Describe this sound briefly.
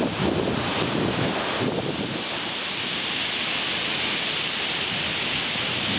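Heavy discharge of canal water rushing and churning out under the raised gates of a canal water control structure (lock S-97 on the C-23 canal), a steady rush of whitewater.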